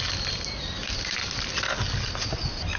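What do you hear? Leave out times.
Sharp knocks and scrapes of a ladle and hands working thick, cooked pearl millet dough in a clay pot, with wet squelching as the dough is squeezed into balls. Birds chirp throughout.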